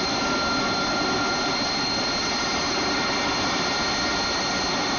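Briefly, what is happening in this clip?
AV-8B Harrier II's Rolls-Royce Pegasus turbofan running steadily on the ground: a loud, even jet roar with a high, steady whine over it.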